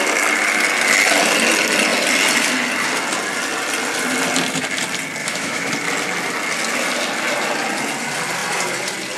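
Hornby model locomotive running on the track: its small electric motor whirring steadily, with the wheels and mechanism rattling along the rails. The worn-out motor is on its way to overheating and smoking.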